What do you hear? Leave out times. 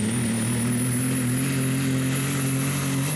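Diesel semi truck's engine running at full load while pulling a weight sled down a pull track.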